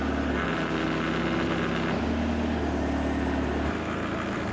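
An engine running steadily while the newly plumbed hydraulic system works the snowblower mount. A higher hum joins about half a second in and drops away about two seconds in.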